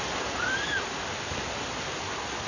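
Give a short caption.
Artificial rock waterfall pouring into a swimming pool, a steady rush of splashing water.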